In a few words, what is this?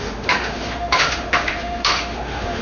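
cutlery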